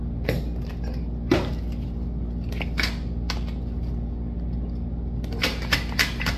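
A deck of cards being shuffled by hand: scattered sharp card snaps and taps, the loudest about a second in, then a quick run of clicks near the end.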